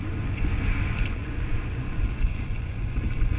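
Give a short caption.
Mountain bike riding fast down a dirt singletrack: steady wind rush over a helmet-mounted camera's microphone and tyre rumble, with scattered knocks and rattles of the bike over bumps.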